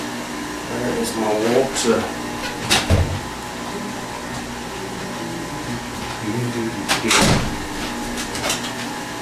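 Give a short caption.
Knocks, clunks and clatter from handling a stainless-steel centrifugal juicer and its parts.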